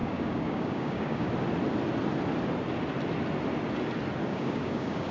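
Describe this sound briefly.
Steady rush of strong wind and choppy sea, with wind buffeting the microphone.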